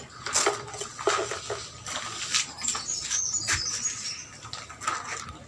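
Irregular light clicks and rustles of hands handling a pedestal fan's plastic housing, wiring and a newly fitted capacitor, with a brief high chirping about three seconds in.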